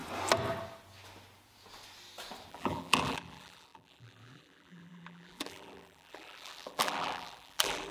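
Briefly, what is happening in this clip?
Clacks and knocks of a table saw's rip fence and wood being set up.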